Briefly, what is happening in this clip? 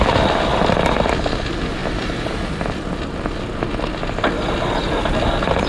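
Wind buffeting a handlebar-mounted action camera on a moving bicycle, with irregular rattles and knocks as the bike rolls over the road surface.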